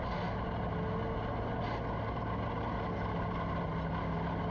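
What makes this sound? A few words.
race car engine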